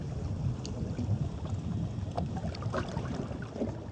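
Wind buffeting the microphone over small waves lapping against shoreline rocks: a steady low rumble with scattered light splashes and clicks of water.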